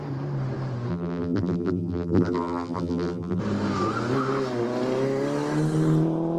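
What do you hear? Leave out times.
Peugeot 106 rally car's engine revving hard and dropping again and again as it is driven through the tight course, rising with each acceleration and falling at each lift or gear change. Tyres squeal at times in the turns.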